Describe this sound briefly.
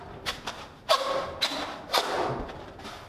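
Hand thumps and knocks as a foil-faced rigid foam insulation board is pushed and tapped into place in a steel wall framing.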